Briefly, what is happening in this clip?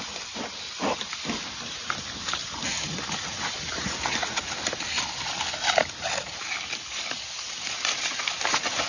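Goats browsing in woodland undergrowth.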